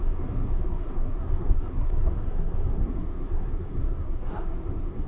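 Inside the cabin of a BMW E90 330i track car: its straight-six engine running at moderate revs with road and wind noise, the revs easing down as the car slows.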